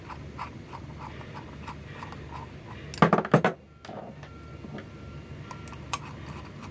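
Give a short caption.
Screwdriver working the steel bolts out of a rotary compressor's pump assembly: small metallic clicks and scrapes, with a few louder metal clatters.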